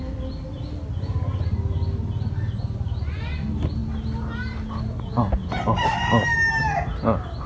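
A rooster crowing once, a long call about five and a half seconds in, with shorter chicken calls before it, over a low steady background hum.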